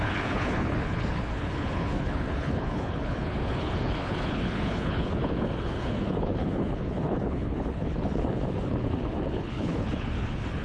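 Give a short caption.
Motorcycle engine running steadily at low town speed, with wind rushing over the microphone.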